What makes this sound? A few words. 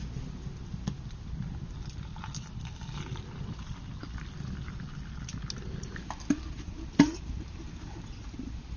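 campfire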